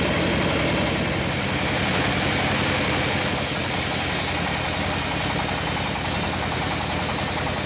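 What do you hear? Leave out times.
Band sawmill running steadily, its vertical band blade sawing lengthwise through a teak log: a constant loud mechanical drone of the mill's drive with the blade cutting the wood.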